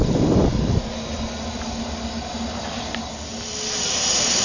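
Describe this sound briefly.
Narrow-gauge steam locomotive.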